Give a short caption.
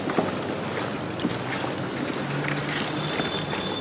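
Raw chicken pieces being mixed by hand with egg and spice paste in a large aluminium pot: scattered wet squelches and small slaps. These sit over a steady noisy background.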